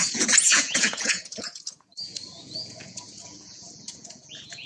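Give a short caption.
Long-tailed macaques screaming in a scuffle.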